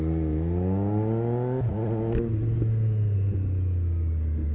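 Triumph Street Triple 765 RS inline-three engine with a Racefit Growler full exhaust, accelerating away from a stop: its pitch rises for about two seconds, breaks at a gear change with a sharp click, then holds steadier at a lower pitch.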